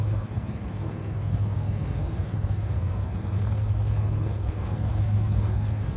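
Steady outdoor background noise: a low rumble with a constant high hiss and no distinct events.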